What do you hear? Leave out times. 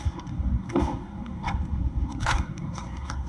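A drill rifle being spun and caught by hand.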